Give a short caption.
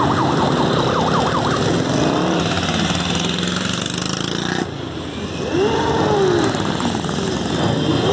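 Motorcycle engines running and revving as a group of bikes pulls away.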